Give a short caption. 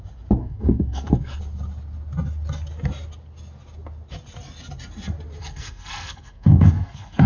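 Hands working a thin bentwood box, feeding a lacing strip through a slot in its overlapping seam: soft rubbing and scraping of wood on wood, broken by scattered sharp knocks and taps.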